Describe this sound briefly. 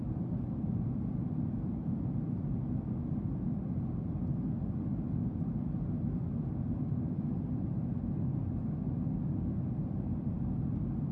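Jet airliner cabin noise in cruise: a steady low rumble of engines and rushing air, unchanging throughout.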